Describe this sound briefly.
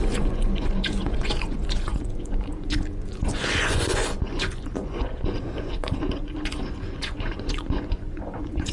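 Close-miked chewing and biting of chicken curry and fried rice, with many small wet mouth clicks.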